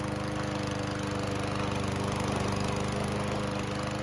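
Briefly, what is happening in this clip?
Kohler single-cylinder engine on a Toro Recycler lawn mower catching off the pull cord, running steadily at constant speed.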